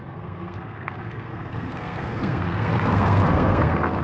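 A sedan car driving past close by on a concrete road: its tyre and engine noise swells, peaks about three and a half seconds in with a falling pitch, and fades as it goes by.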